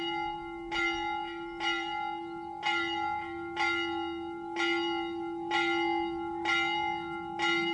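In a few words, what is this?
church bell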